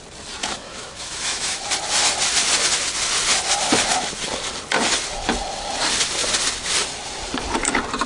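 A thin plastic supermarket bag rustling and crinkling as a minced meat mixture is squeezed out of it into a plastic bowl, with soft squelches and a few sharp crinkles.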